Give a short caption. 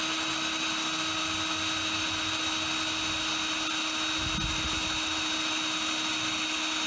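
Electric drill with a tiny bit drilling through the screw hole of an amber cab-light lens into a truck's roof.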